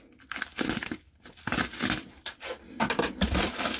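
Kraft paper mailer bag crinkling and tearing in short scratchy bursts as a letter opener is worked into it, sparse at first and busier near the end.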